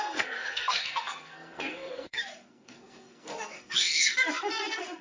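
A baby laughing in repeated pitched bursts that cut off abruptly about two seconds in. About a second and a half later a louder bout of high-pitched laughter starts and runs to near the end.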